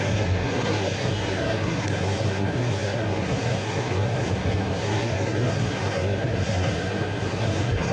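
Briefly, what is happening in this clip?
Moving train heard from inside its carriage: a steady rumble of the wheels on the rails.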